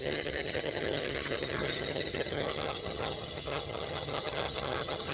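Oxy-fuel brazing torch flame burning with a steady hiss and low rumble while it heats a copper refrigerant-line joint for brazing.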